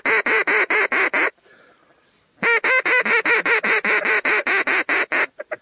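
Duck call blown close by in fast, even runs of quacks, about seven a second: a run of about two seconds, a second's pause, a run of about three seconds, then softer, quicker notes near the end.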